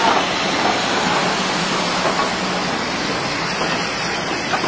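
A steam-hauled broad-gauge goods train with an SGS 0-6-0 locomotive rolling past close by. Its wheels and running gear on the rails make a steady rushing noise as the locomotive and then its wagons go by.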